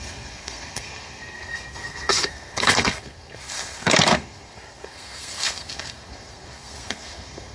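Plastic trim around a car's windscreen cowl being handled: two short, loud scraping rattles about two and a half and three and a half seconds in, with a few faint clicks around them.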